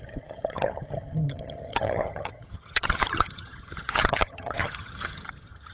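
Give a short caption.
Seawater sloshing, gurgling and splashing around a waterproof-housed action camera as it moves underwater and breaks the surface, in an irregular run of splashes. The sound is muffled through the housing.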